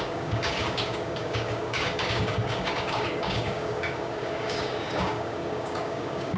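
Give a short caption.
Scattered typing and clicks on a computer keyboard over a steady hum.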